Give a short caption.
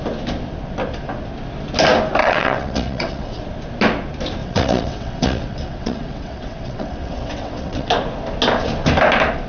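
Foosball table in play: the ball struck by the plastic players and the rods banging against their stops, heard as sharp clacks and knocks in quick irregular clusters of a few strikes each.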